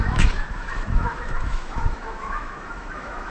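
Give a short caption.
A pack of hunting hounds baying in the distance, a dense continuous chorus of overlapping short cries, the dogs giving voice on a wild boar's trail. A dull close thump.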